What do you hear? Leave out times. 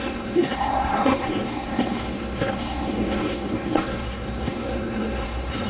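A steady high-pitched chorus of insects, with scattered sharp clicks over it.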